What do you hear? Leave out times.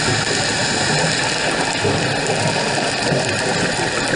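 Underwater ambience picked up by a camera in its housing over a coral reef: a steady, muffled rushing of water with fine crackling throughout.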